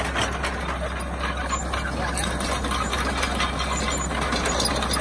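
Caterpillar E120B tracked excavator's diesel engine running steadily at working speed, with scattered metallic clanks and squeaks from the machine as it works.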